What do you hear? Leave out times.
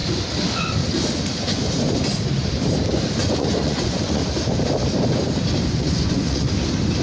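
Loaded CSX coal hopper cars rolling steadily past, a continuous rumble of steel wheels on rail with a few clacks as wheels pass over the rail joints.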